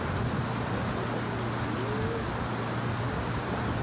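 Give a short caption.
Steady, even hiss of background noise with a faint low hum beneath it; no speech.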